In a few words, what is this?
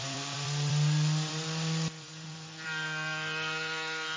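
CNC mill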